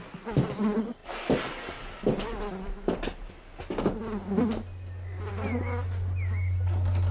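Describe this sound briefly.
Flies buzzing in short passes that waver in pitch, several of them starting with a faint click.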